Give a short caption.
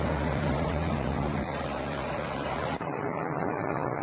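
A large helicopter's rotor and engine running steadily overhead, a loud, even roar with a low hum, mixed with wind on the microphone.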